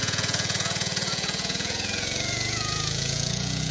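Small 80cc go-kart engine running as the kart drives past close by. Its fast firing beat is clear for the first couple of seconds, then it blurs into a steadier, slightly quieter hum as the kart moves away.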